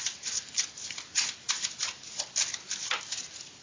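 Tarot deck being shuffled by hand: a string of quick, irregular card flicks and snaps, the sharpest about one and a half seconds in.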